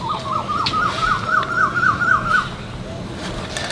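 A bird calling a quick, even series of short rising notes, about five a second, creeping slightly higher in pitch and stopping a little under three seconds in.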